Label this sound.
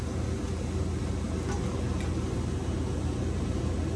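machine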